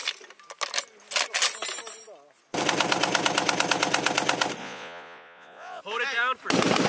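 M2 .50-calibre heavy machine gun fire: a few sharp single reports, then a sustained burst of about two seconds of rapid, evenly spaced shots. A shorter burst follows near the end.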